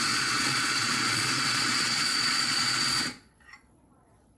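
Eureka Mignon Specialita flat-burr espresso grinder grinding coffee beans into a portafilter on its timer: a steady motor whine with a thin high tone that cuts off sharply about three seconds in when the timed grind ends.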